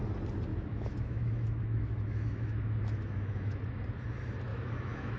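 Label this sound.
mechanical hum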